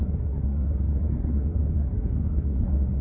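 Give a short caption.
Container ship under way: a steady low rumble of the ship's engines and machinery, with a constant hum running through it.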